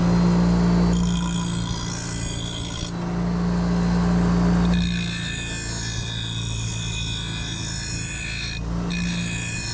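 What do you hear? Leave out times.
Bench grinder running with a steady motor hum while a steel lawnmower blade is held freehand against its wheel. The blade grinds in several passes.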